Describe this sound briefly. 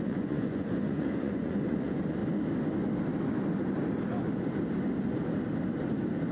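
Steady cabin noise of a jet airliner climbing after takeoff, with engine noise and airflow heard from a window seat over the wing. It is a loud, even, deep rumble with a faint thin high whine over it, unchanging throughout.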